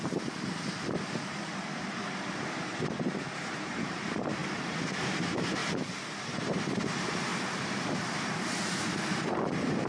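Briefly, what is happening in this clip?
Strong wind blowing over the microphone, with the wash of breaking sea waves underneath.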